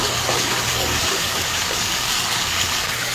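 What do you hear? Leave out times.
Steady sizzle of pork chops searing in oil in a frying pan.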